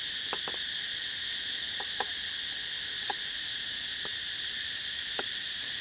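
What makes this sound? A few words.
insects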